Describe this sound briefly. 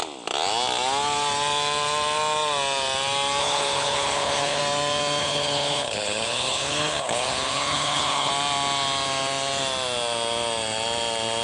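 Tuned-up New West 588 two-stroke chainsaw, run without a muffler, cutting through an old teak log at full throttle.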